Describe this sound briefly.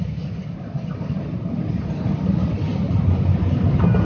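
Diesel locomotive approaching and passing close by, its engine rumble growing steadily louder.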